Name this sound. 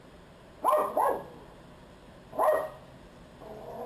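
dog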